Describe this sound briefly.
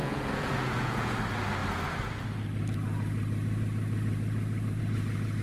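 A Porsche's engine heard from inside the cabin while driving, its pitch slowly falling as the revs come down.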